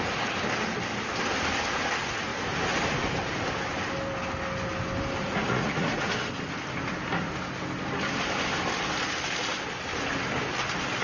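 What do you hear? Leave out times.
Excavator's diesel engine running under load while its arm tears into wooden framing, with repeated crunching, cracking and crashing of falling debris.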